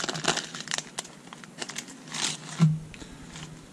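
Clear plastic bag of Ultra Pro card sleeves crinkling as it is opened and handled, with a brief thump a little under three seconds in.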